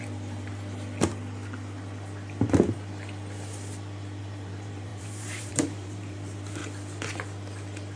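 A few short clicks and knocks from wooden chopsticks and a plastic food tray being handled on a metal-topped table, the loudest a quick cluster of knocks about three seconds in, over a steady low hum.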